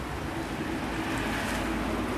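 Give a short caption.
Cleaver chopping crispy roast meat on a thick wooden chopping block: a string of sharp, irregular knocks, over a steady low rumble.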